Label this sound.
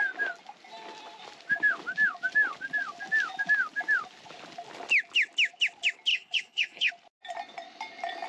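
bird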